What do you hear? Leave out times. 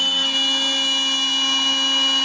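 CNC router spindle running with a steady high whine while cutting wood.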